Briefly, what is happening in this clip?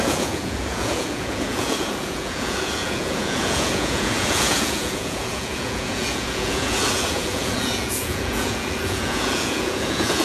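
A train rolling through at steady speed.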